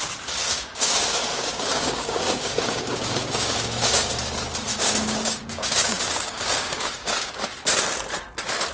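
Heavy-duty aluminium foil crinkling and crackling as it is pressed and crimped tightly around the rim of an aluminium pan, with dense, irregular crackles throughout.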